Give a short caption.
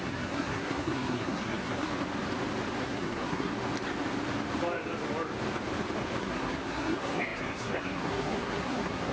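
Steady, loud drone of a commercial kitchen's exhaust hood fan running, an even rumble with a low hum that does not let up, with faint muffled vocal sounds from the person now and then.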